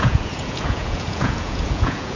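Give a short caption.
Australian Stock Horse gelding cantering on a sand arena.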